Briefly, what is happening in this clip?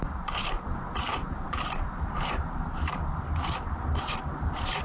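Hand tool working on a bike's pivot bearings: a short scrape.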